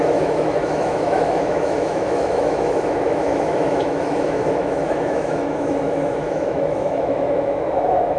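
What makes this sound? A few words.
subway train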